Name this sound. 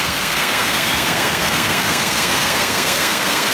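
ocean waves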